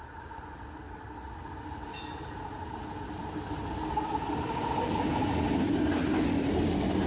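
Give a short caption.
A London Tramlink tram passes at close range.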